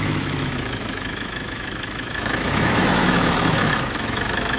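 Toyota HiLux pickup's engine running at low speed as the truck is manoeuvred on grass, getting louder about two and a half seconds in and then easing back.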